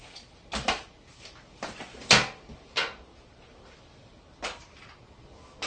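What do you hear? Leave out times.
Irregular metal clanks and knocks as a motorcycle is worked off a metal jack stand by hand, about a dozen in all.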